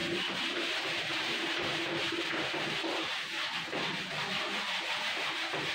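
Whiteboard eraser rubbing marker ink off a whiteboard in a run of short, irregular wiping strokes.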